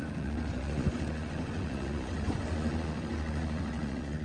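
Fishing boat's engine running steadily at speed, a constant drone under the rush of wind and water, with one brief knock about a second in.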